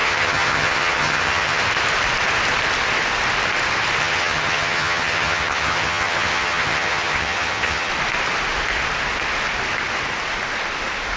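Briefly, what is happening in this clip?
Concert-hall audience applauding.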